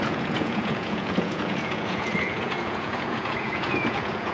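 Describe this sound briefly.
A train of coaches running past: a steady rolling rumble with occasional clicks from the wheels.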